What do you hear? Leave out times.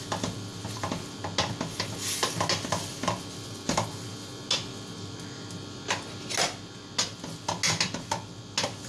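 A cooking utensil knocks, clinks and scrapes irregularly against a pan as rice noodles (bihon) are stirred and mixed while they cook in added hot water.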